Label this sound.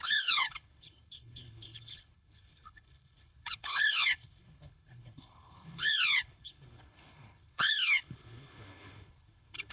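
parakeet chick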